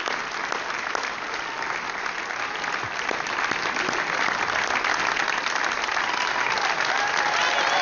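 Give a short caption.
A theater audience applauding steadily.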